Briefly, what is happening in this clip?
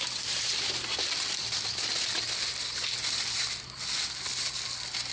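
Continuous rustling and crinkling, dotted with many small crackles and snaps.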